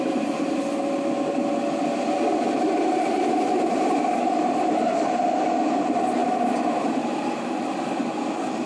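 Luas tram, an Alstom Citadis, running along its track, heard from on board: a steady rumble of wheels on rail under an electric motor whine that rises slowly in pitch through the first half and then fades.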